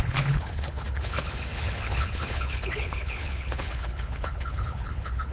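A bird calling in quick runs of short notes, over a low steady rumble, with a few sharp clicks.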